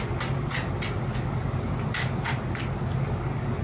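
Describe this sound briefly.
A deck of tarot cards being shuffled by hand, cards passed from one hand to the other in an overhand shuffle, making a dozen or so soft, irregular clicks and slaps.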